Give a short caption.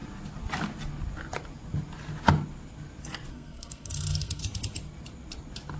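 Cardboard toy packaging handled and turned over, with a few light taps and one sharp knock.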